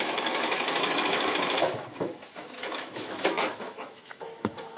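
Bernina sewing machine running at a steady speed, stitching a cotton hem with a rapid, even chatter, and stopping about one and a half seconds in. After that, a few scattered clicks and fabric handling as the work is pulled out from under the presser foot.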